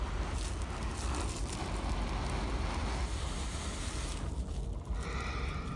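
Breath blown hard and steadily into a smouldering tinder bundle, a rushing hiss of air, to nurse a fire-roll ember up into flame; the blowing eases briefly a little past halfway.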